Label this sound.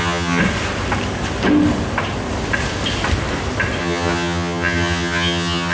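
clock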